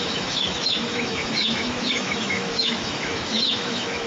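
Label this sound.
bird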